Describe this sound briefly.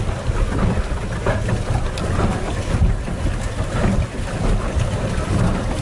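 Wind buffeting the microphone in an unsteady low rumble, over water splashing and lapping against the hull of a moving electric pedal boat.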